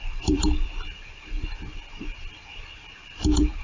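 Computer mouse clicking: a quick pair of sharp clicks about half a second in and another pair near the end, with a few faint taps between.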